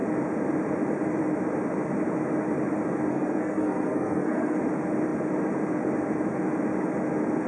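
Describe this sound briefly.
Steady jet-engine drone and hum inside an Airbus A320's cabin on the ground, with one strong constant tone under an even rush of noise.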